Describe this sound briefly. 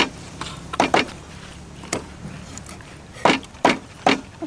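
Cleaver chopping raw meat on a wooden chopping block.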